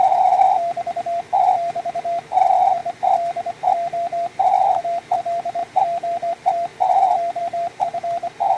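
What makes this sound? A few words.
radio transceiver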